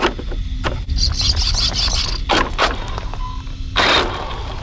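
Plastic body shell of an RC truck being pressed onto its chassis by hand: a run of scraping and rubbing with several sharp clicks and knocks, and a short louder rustle about four seconds in.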